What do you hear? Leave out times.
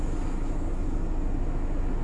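City bus engine running with a steady low drone, heard from inside the bus.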